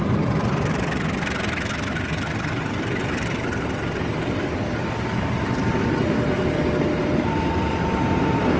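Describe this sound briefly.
A long passenger train rolling past close by.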